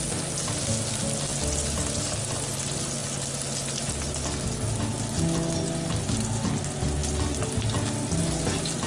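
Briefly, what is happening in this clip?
Cicadas frying in hot canola oil in a frying pan, sizzling steadily as they are cooked until crunchy.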